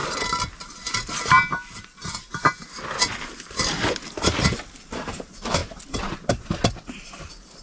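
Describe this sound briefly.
Hollow clay bricks clinking, knocking and scraping against concrete blocks as they are handled and set into a wall.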